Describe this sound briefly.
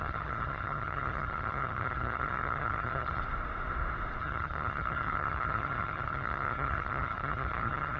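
Electric scooter riding along, its hub motor giving a steady whine over the low rumble of wind on the microphone and tyres on the road.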